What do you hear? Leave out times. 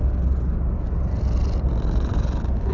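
An orange-and-white stray cat purring steadily as it is stroked, with two short meows.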